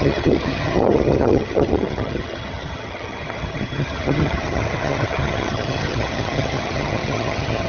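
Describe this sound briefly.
Strong wind buffeting the microphone in gusts.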